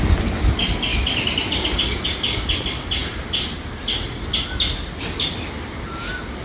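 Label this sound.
bird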